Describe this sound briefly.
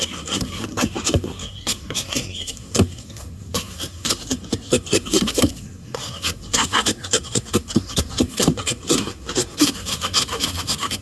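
Husqvarna hatchet blade shaving a wooden stick, carving a spoon.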